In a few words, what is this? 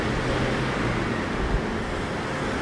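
car horn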